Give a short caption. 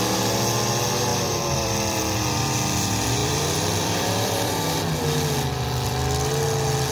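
Demolition derby cars' engines revving hard, their pitch rising and falling over and over.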